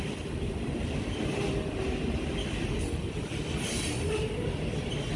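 Freight train's covered hopper cars rolling past, a steady rumble of steel wheels on rail with light clicks, and faint wheel squeals that come and go.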